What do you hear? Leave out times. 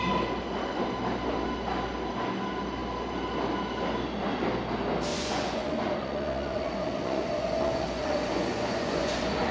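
An R142A subway train runs into the station along the platform and brakes to a stop, a steady rumble under a long, steady squeal that rises slightly just before it halts.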